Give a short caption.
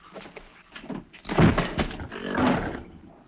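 Movie ape, a man in a gorilla suit, growling and roaring in a few loud bursts.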